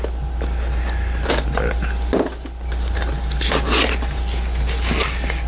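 Cardboard box being slit open with a sharp blade: short scraping and rustling strokes through tape and cardboard, with one sharp click about two and a half seconds in.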